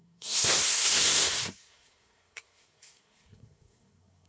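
A model rocket's solid-fuel motor ignites and burns with a loud hiss for about a second and a half as the rocket lifts off, then cuts off.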